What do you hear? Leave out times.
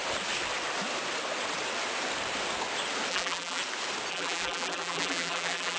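Whitewater rapids rushing steadily around a raft running a wave train.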